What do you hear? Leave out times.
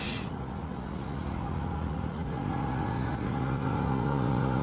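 A truck's engine running at steady road speed, heard from inside the cab, its pitch shifting in steps several times as the revs change.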